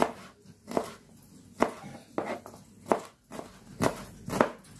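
Kitchen knife slicing shallots on a plastic cutting board: a series of sharp knocks as the blade meets the board, about one to two a second, unevenly spaced.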